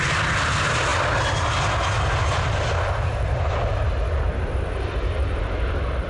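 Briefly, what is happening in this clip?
Heavy jet airliner at takeoff power, its engine noise growing steadily louder as it approaches.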